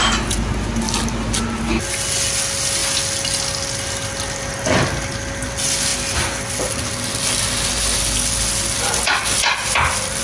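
Kitchen clatter over steady background noise and a faint hum, with a few sharp knocks: one about four and a half seconds in and three in quick succession near the end.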